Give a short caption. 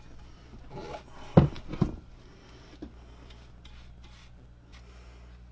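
Paintbrush strokes scrubbing enamel paint onto a cast-iron lathe tailstock casting.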